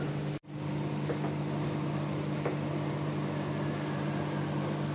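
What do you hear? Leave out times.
Omelette being cooked in a frying pan on a gas stove: a steady hum under the sizzle of beaten egg in hot oil.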